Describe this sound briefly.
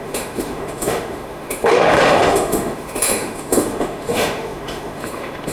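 A horse walking on soft arena footing: faint, muffled hoof steps and small clicks of tack.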